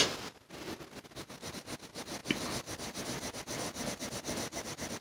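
Colored pencil rubbing over paper in quick small strokes, a faint steady scratching. It opens with a brief louder brush as the pencil and hand come down on the sheet.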